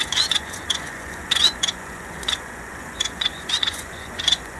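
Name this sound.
finch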